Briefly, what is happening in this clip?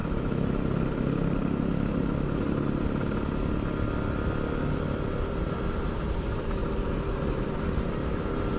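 Kawasaki Ninja RR 150cc two-stroke single-cylinder engine running at a steady cruising speed, with wind rushing over the helmet-mounted microphone.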